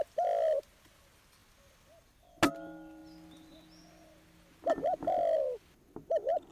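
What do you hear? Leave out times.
Dove cooing in repeated short runs of two to four low, arching coos.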